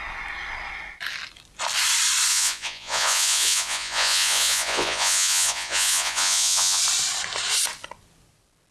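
A cloth rubbing linseed oil varnish into a wooden knife handle: a series of dry, hissy wiping strokes that start about one and a half seconds in and stop shortly before the end.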